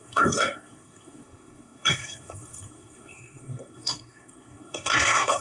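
A metal spoon scraping and knocking against a metal pot while thick semolina-and-flour halwa is scooped out: about five separate strokes, the loudest and longest near the end.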